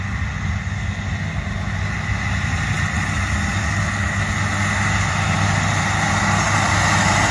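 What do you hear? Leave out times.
John Deere S790 combine harvester running while harvesting wheat.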